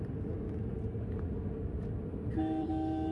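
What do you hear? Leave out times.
Steady engine and road rumble of a vehicle on the move.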